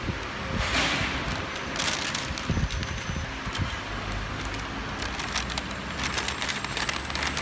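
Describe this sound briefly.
Paper label web rustling and crinkling as it is pulled and fed by hand through a labeling machine's rollers.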